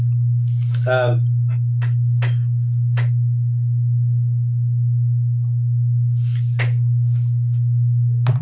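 A steady low electrical hum, with a short voice sound about half a second in and a few faint clicks.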